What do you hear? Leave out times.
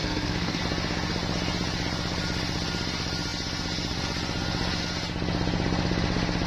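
Large circular saw blade, belt-driven by a stationary single-cylinder diesel engine, ripping a plank of wadang timber into rafter stock. The steady engine drone runs under a high saw whine, and the sound dips briefly a few times.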